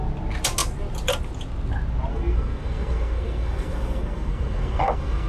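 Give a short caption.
Sharp clicks from a 2001 Daihatsu Taruna's door locks worked by the alarm remote key.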